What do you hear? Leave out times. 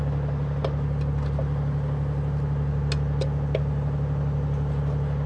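Fishing boat's engine running steadily with a low hum, and a few short sharp clicks and taps over it, typical of a knife working on a cutting board as small fish are cleaned.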